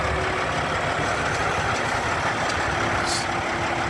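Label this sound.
truck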